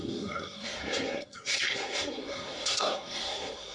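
A hand mixes jowar flour with water in a stainless steel bowl, making a soft, wet rubbing and scraping against the metal. There are sharper scrapes a little under two seconds in and again about three seconds in.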